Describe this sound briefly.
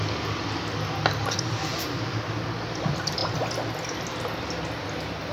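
A wooden spoon stirs granulated sugar and water with mandarin and lemon pieces in a metal pot.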